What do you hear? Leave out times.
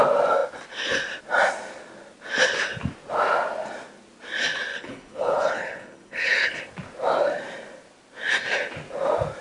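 A woman breathing hard into a headset microphone while doing lunge pulses.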